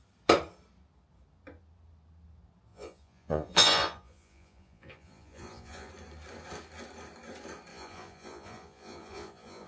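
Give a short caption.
Hand brace and bit boring through a block of beech: a rasping cut in the wood, broken by several sharp knocks as the block is handled on the bench.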